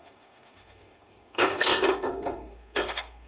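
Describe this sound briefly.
Metal gas-stove burner heads and caps clinking and clattering as they are handled and set back onto the cooktop. The knocks come irregularly, several louder ones among lighter taps.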